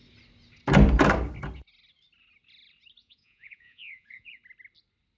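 Birds chirping in quick, short high calls, laid in as morning ambience. About half a second in comes a loud, one-second burst of rushing noise before the chirps start.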